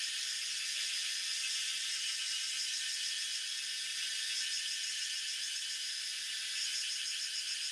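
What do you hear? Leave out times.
Steady, shrill outdoor insect chorus, a dense high-pitched drone that holds the same level throughout without a break.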